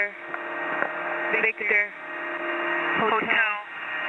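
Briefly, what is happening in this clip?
Shortwave radio static from a single-sideband HF receiver.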